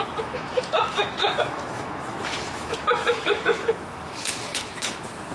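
Two quick bouts of high-pitched giggling laughter, then three sharp hand slaps, a fist hitting an open palm.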